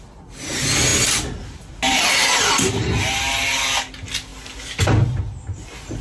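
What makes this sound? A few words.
power tool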